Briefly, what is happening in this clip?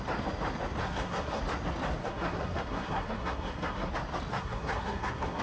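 Narrow-gauge steam locomotive Denver & Rio Grande 425, an 1895 Baldwin 2-8-0 consolidation, working a train.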